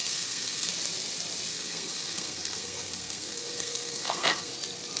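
Ginger-garlic paste and a green chilli sizzling in hot oil in a pressure cooker pan: a steady frying hiss, with a brief faint knock about four seconds in.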